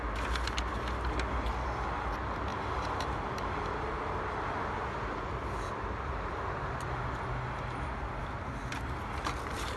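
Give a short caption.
Steady rumble of surrounding road traffic.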